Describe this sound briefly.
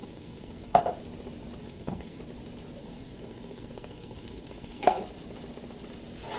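Ground beef, black bean and corn taco mixture sizzling gently in a skillet.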